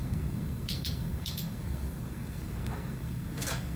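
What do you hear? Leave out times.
Scattered metallic clicks and knocks of hydraulic fittings and tools being handled while the hoses are connected to a hydraulic axle-bending rig, over a steady low shop hum.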